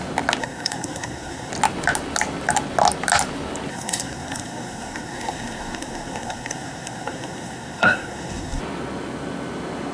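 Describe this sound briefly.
Wire whisk stirring thick batter in a glass bowl, its wires clinking and ticking irregularly against the glass.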